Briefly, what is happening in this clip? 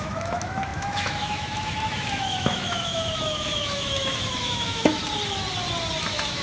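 Building fire cracking.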